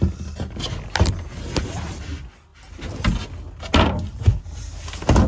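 A series of scattered knocks and clunks, about half a dozen, from the cabinet doors and storage lids of a pop-up camper trailer being opened, closed and handled.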